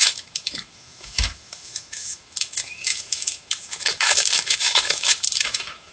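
A 1993 Topps Stadium Club card pack being opened by hand: scattered short crinkles and clicks of the wrapper, sparse at first and busier from about three and a half seconds in.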